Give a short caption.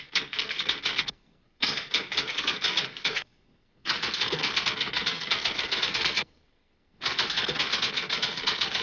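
Typewriter typing in fast runs of keystrokes.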